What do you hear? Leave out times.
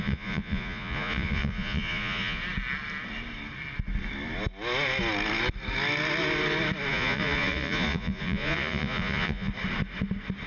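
Motocross bike engine revving hard and dropping back again and again as the rider works through corners and gears, with many short thumps and rushing noise over it.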